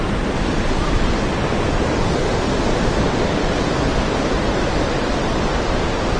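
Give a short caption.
Gulf of Mexico surf breaking on a sandy beach, a steady rushing wash of waves, with wind buffeting the microphone in deep gusts now and then.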